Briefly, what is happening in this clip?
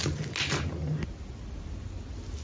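Hands crushing slime with a glittery foam block worked into it.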